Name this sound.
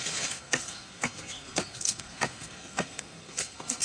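bamboo rasping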